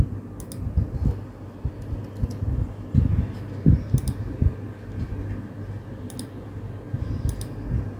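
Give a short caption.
Scattered sharp clicks from a computer pointing device as items and drop-down menu options are selected, about seven in all, with soft low thumps and a faint steady low hum underneath.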